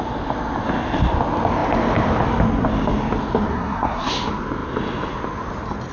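Fishing rod and reel being handled: a run of irregular clicks and knocks through the first half, and a brief hiss a little past halfway, over steady background noise.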